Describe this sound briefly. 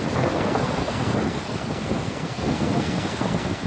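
Rough, wind-driven surf breaking and washing over shoreline boulders, with wind buffeting the microphone. The noise is continuous and surges unevenly as waves break.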